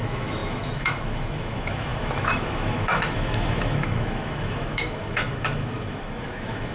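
A metal spoon clinks against a glass baking dish and a plate as baked macaroni is scooped out and served. There are about six light, sharp clinks, the loudest about two and a half seconds in, over a low steady hum.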